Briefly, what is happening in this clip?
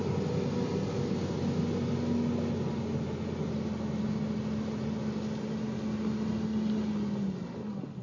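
Diesel engine of an FL958G wheel loader working, its revs rising and falling again and again as it pushes and lifts rock and dirt.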